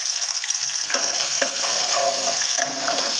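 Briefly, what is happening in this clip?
Sliced onions sizzling loudly as they fry in hot oil in an aluminium pot, stirred with a metal ladle.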